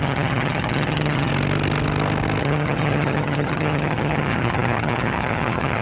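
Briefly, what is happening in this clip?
Triumph Bonneville parallel-twin engine under way, heard from on the bike.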